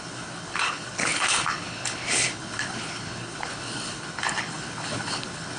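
Small hard-plastic Shopkins carry case being handled, giving a string of sharp clicks and light knocks, most in two clusters: about a second in and again past four seconds.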